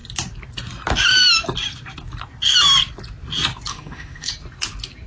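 Small clicks and cracks of shellfish being picked apart and chewed. Two short, high-pitched wavering squeals come about a second in and about three seconds in.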